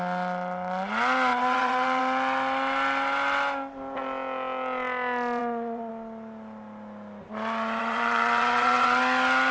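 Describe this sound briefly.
Toyota Camry V6 with a straight-pipe exhaust under hard acceleration: four full-throttle pulls, each rising in pitch, with the engine note dropping and quieting between them as the throttle is lifted and gears change.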